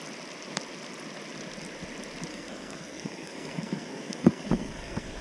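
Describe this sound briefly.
Steady rush of flowing stream water.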